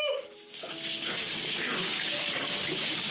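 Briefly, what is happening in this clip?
Milk pouring from a plastic gallon jug onto a man's head and splashing down over his body into a shower tub.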